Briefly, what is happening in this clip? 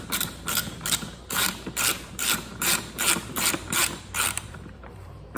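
Socket ratchet wrench clicking in runs of quick back-strokes as a battery terminal nut is tightened.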